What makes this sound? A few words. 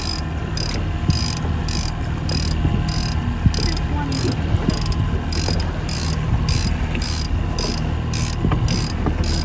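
fishing reel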